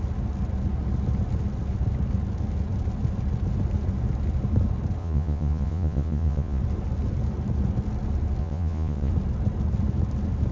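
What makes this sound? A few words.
road noise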